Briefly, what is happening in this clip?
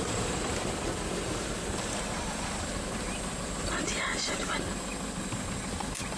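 Steady low rumble of an idling vehicle engine.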